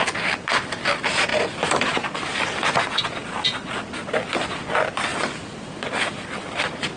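Scissors cutting out a shape from a sheet of paper: irregular snips with paper rustling and scraping, the sharpest snip about half a second in and fewer toward the end.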